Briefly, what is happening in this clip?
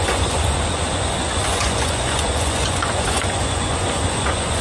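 Steady high insect drone.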